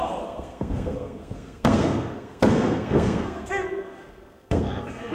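Four loud thuds of wrestlers hitting the wrestling ring mat, each dying away in the hall's echo.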